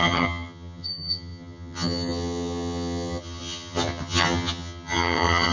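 Microwave oven being used. A sharp click comes first, then a couple of short high keypad beeps, then the oven runs with a steady low hum for about a second and a half. Knocks and clatter near the end come as a mug is set inside it.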